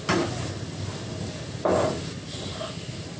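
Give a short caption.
A spatula stirring soya chunks in tomato masala in a non-stick frying pan, with a few sharp knocks against the pan at irregular intervals over a faint sizzle of frying.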